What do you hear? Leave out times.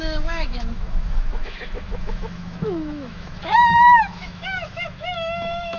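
Young children's voices talking and calling out, high-pitched.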